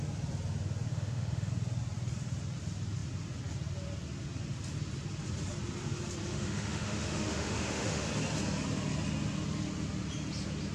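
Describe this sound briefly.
An engine running steadily.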